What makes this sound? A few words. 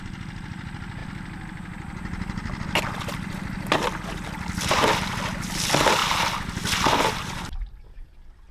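engine and water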